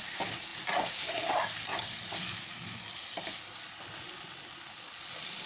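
Metal spoon stirring and scraping potato-and-eggplant sabji around a metal kadai, with a steady sizzle from the frying pan. The scrapes and clicks come thick in the first two seconds and thin out after, with one louder knock near the end.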